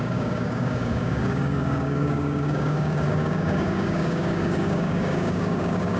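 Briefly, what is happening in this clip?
Center-console towboat's outboard engine running steadily over a hiss of wind and water.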